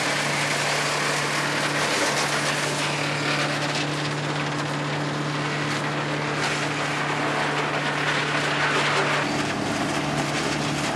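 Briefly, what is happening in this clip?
Farmhand tub grinder's hammer mill grinding up wooden pallets, powered by its Allis-Chalmers turbo-diesel engine: a steady engine hum under continuous crackling and splintering of wood.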